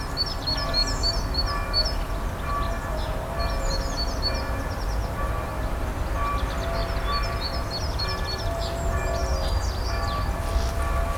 Zur Historischen Mühle, Potsdam, Allemagne - Bell
Church Bell new the castle, Zoom H6, MS Microphone